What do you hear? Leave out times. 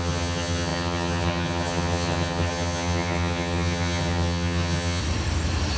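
Freight train cars rolling past on the rails.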